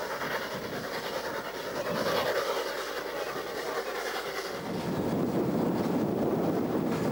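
Orenstein & Koppel-built Tr5-65 steam locomotive running with its train. It is heard first across open fields, then from a carriage window, where the train's running on the rails becomes louder and heavier about four and a half seconds in.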